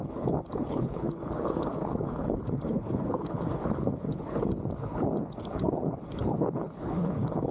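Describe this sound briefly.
Bike ridden fast down a rocky trail: continuous clatter and knocking as the tyres and suspension hit rocks, with wind rushing on the microphone.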